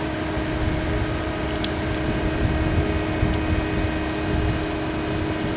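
Heavy lifting crane's engine running steadily under load, a constant machine hum over a low rumble, with a couple of light clicks about two and three and a half seconds in.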